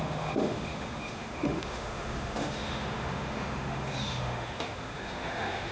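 Two footsteps from boot heels on wooden porch boards in the first two seconds, then no more steps; birds chirp a few times in the background.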